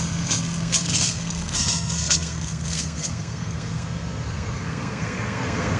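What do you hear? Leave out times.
Steady motor-vehicle engine and traffic noise.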